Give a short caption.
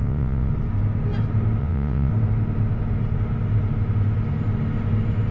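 John Deere tractor engine running steadily, heard from inside the cab.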